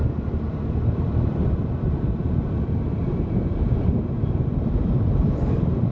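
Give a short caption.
Steady engine and road noise of a vehicle driving along a highway.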